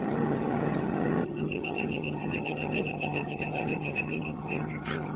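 Lathe running while a twist drill bores into a brass rod. About one and a half seconds in, this gives way to a hand file rasping against the brass part in quick, even strokes, about four or five a second, with one sharp click near the end.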